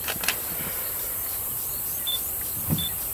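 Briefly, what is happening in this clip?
Steady outdoor background hiss with several short, sharp clicks scattered through it and a few faint, short high peeps.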